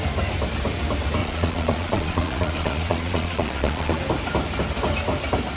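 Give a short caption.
Lift conveyor of the Pirates of the Caribbean boat ride clattering as it carries the boat up the ramp: a fast, dense clacking over a steady low rumble.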